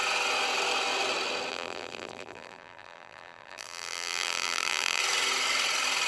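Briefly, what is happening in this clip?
A 3/8-inch bowl gouge cutting the inside of a spinning wood bowl blank on a lathe.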